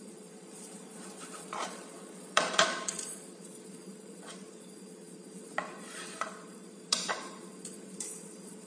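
Steel kitchen knife clicking and knocking against a plastic cutting board as a cake is cut and the knife is set down: a scatter of sharp clicks, loudest about two and a half seconds in. A steady low hum runs underneath.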